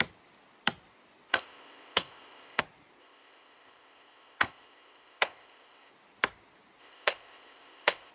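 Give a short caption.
Wood being chopped: faint rubbing and scraping.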